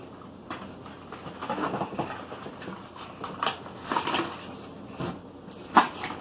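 Small cardboard box being opened by hand: its flaps and cardboard inserts rustle and scrape, with scattered sharp clicks and taps, the sharpest about two-thirds of the way through.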